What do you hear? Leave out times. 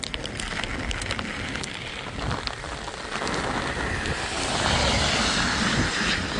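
Rain falling.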